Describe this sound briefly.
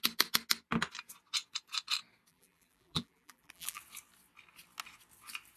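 Metal parts of a Siemens angle grinder being handled during reassembly.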